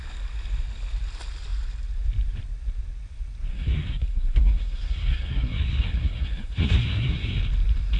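Wind buffeting the microphone over waves washing at the shoreline, with louder stretches of water hiss about halfway through and again near the end.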